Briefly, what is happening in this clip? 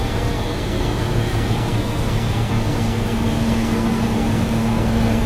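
Marine diesel engines droning steadily at a deep, even pitch.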